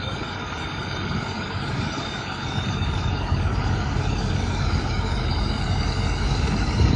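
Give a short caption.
John Deere 5410 tractor's diesel engine working under load as it pulls a stuck combine harvester out on a tow line, with the machinery running steadily.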